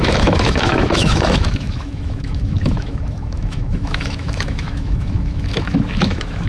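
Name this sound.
water splashing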